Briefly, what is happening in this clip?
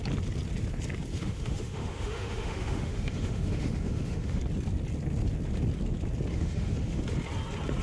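Mountain bike descending a dirt forest trail: wind rushing over the camera microphone, with tyre noise on dirt and stones and scattered clicks and rattles from the bike over bumps.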